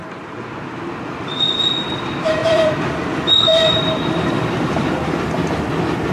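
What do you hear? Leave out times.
Miniature-railway train drawn by a Hunslet 0-4-0 saddle-tank steam locomotive approaching on curved track.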